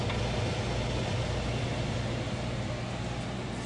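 A steady low mechanical hum with hiss, with a faint click of glass canning jars being handled with a jar lifter in a pressure canner about a third of a second in.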